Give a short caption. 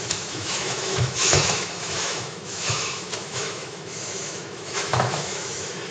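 Irregular slaps, scuffs and knocks of two people's arms, hands and bodies colliding during Wing Chun chi sao (sticking hands) training.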